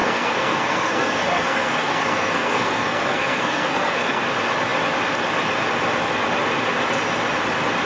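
Steady noise of a vehicle engine running, with faint voices mixed in.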